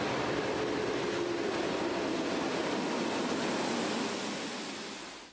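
A diesel-hauled passenger train going by, the locomotive followed by its coaches, with a steady rushing rumble of wheels on rail. It eases off in the last second and breaks off abruptly near the end.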